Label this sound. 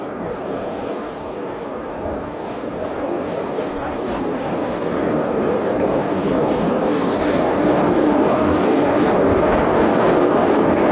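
train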